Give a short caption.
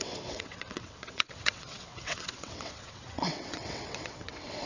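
Handling noise of packaging being removed from an e-bike: foam and plastic wrap rustling and crackling, with scattered sharp clicks as zip ties are cut.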